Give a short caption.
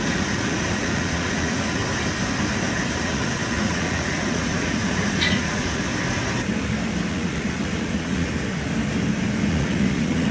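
Steady mechanical drone in a sand-casting workshop, with about three light metallic clinks from the metal moulding flasks as sand is packed into one.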